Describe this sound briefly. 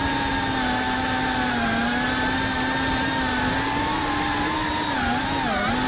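FPV quadcopter's brushless motors and propellers whining loudly in fast flight.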